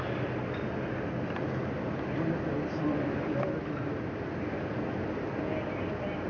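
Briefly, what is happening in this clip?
Fire-apparatus engines running steadily, with indistinct voices.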